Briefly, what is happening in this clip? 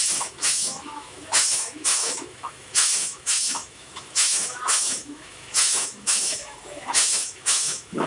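Automatic vertical pouch packing machines for masala powder running in a steady cycle.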